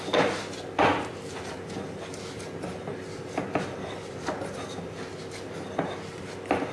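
Dough being kneaded by hand in a glass mixing bowl: soft rubbing, with several sharp knocks and clinks as the bowl and hands move, the loudest about a second in.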